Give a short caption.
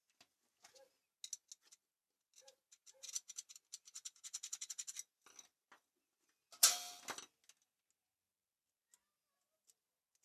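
Handling noise at a workbench: small clicks and taps as a CFL bulb's ballast circuit board, its wires and tools are picked up and moved.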